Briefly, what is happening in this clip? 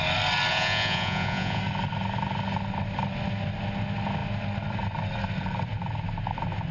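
In-cabin sound of a race-prepped 1994 Mazda Miata's 1.8-litre four-cylinder engine under hard track driving, its pitch climbing several times under acceleration and dropping back in between.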